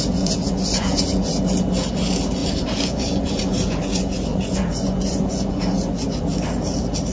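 Dried herbs and salt rubbed between fingertips and sprinkled over halved tomatoes: a faint, dry rustling with soft crackly ticks throughout, over a low steady hum.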